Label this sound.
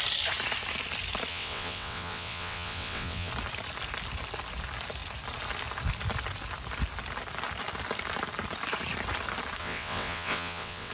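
frying fat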